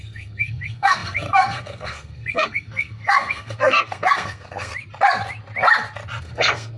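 Dalmatian–askal cross puppies barking and yipping over one another in a rapid string of short, high yaps.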